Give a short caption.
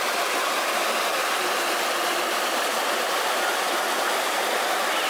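Waterfall and rocky cascade: falling water making a steady, hissing rush.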